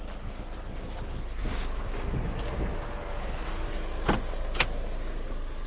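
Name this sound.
car engine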